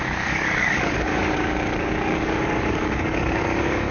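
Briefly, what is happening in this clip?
Racing kart engine at full race pace.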